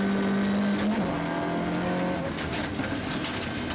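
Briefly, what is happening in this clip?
Rally car engine at high revs, heard from inside the cabin, pulling hard with its pitch slowly climbing.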